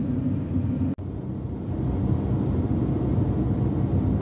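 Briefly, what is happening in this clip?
Steady road and engine noise inside a moving car's cabin.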